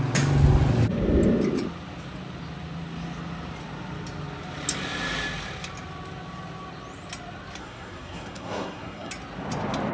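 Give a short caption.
Electric stick-welding arc crackling and hissing steadily over a low hum as the steel exhaust pipe is welded to the muffler.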